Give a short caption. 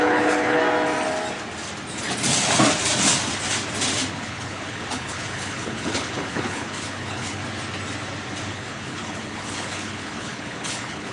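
Passenger train running at speed, heard from inside the carriage as a steady rumble.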